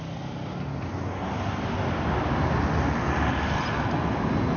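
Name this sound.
tram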